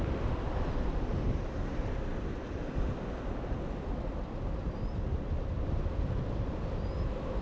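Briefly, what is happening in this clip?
Steady wind buffeting the microphone, heavy in the low end.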